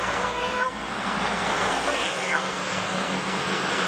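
Cars passing close by on a road: a loud, steady rush of road noise. A voice makes two short sung notes over it.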